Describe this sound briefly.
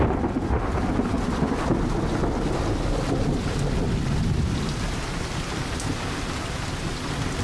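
Heavy thunderstorm rain pouring steadily.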